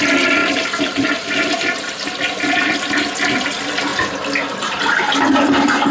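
Toilet flushing: water rushing and swirling in the bowl, swelling near the end before it cuts off suddenly.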